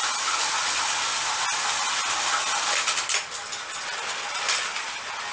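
Battery-powered Plarail toy trains running on plastic track: a steady whirring of small motors and wheels, with a quick cluster of clicks and clatter about three seconds in and another click about four and a half seconds in.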